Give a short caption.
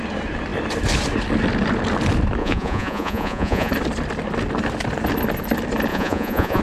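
Electric enduro mountain bike riding over rocky singletrack: tyres rolling over stones and dirt with frequent clatter and knocks from the bike.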